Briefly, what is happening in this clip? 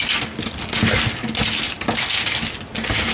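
Aluminum foil on a baking sheet crinkling and rustling in irregular bursts as hands spread and turn oiled, thinly sliced potatoes over it.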